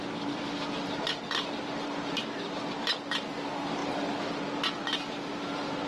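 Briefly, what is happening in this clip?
A metal wok ladle clanks and scrapes irregularly against a charcoal-fired iron wok as noodles are stir-fried, with sharp strikes standing out over a steady rushing noise.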